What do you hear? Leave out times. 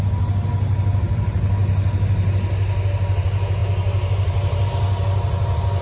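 Loaded coal train rolling past.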